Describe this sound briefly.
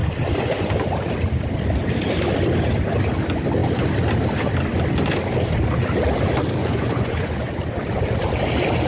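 Wind buffeting the microphone over the open sea, with waves lapping and a few faint clicks.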